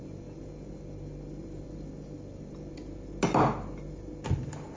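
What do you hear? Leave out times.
Kitchenware clicking against a square plastic container.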